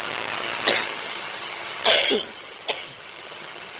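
A person coughing and clearing the throat: a short sharp cough about a second in, a louder throaty cough with falling pitch about two seconds in, and a brief last one near three seconds.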